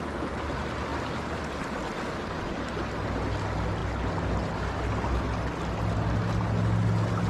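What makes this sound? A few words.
river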